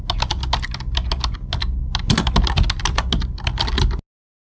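Computer keyboard typing: a rapid, irregular run of keystroke clicks lasting about four seconds, then stopping abruptly.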